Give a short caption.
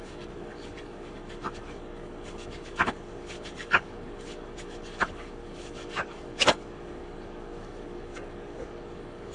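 Kitchen knife cutting through a watermelon and striking a wooden cutting board: about twenty sharp knocks at uneven intervals over a steady hum.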